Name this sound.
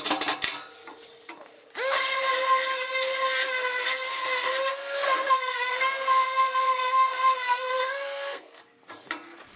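drill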